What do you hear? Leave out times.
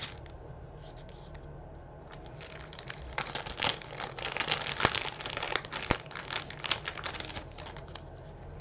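Thin plastic sticker packet being opened and handled, crinkling and rustling in irregular crackling bursts.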